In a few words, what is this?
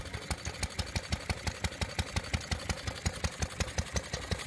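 hit-and-miss engine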